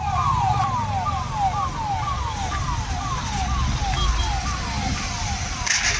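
A vehicle siren sounding a repeated falling wail, about two sweeps a second, over the low rumble of vans driving past. The sound drops out for a moment just after the start, and a few short hissy bursts come near the end.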